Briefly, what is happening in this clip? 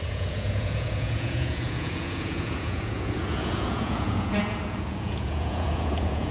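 Hot rod V8 engines idling, a steady low rumble.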